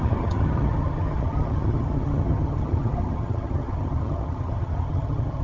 Sint-Jans-Molenbeek, Belgium - Verheyden walk3 quiet corner opposite ChiShaSahara bar
At this point in the corner of 2 walls the sounds of the busy Weststation are no longer distinguishable from the general Brussels background. Here the soundscape is quiet, only a few passing cars and a crow circling.